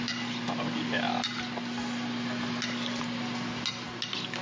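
A metal spoon stirring ceviche in a mixing bowl, knocking against the bowl in about five sharp, irregular clicks over a steady low hum.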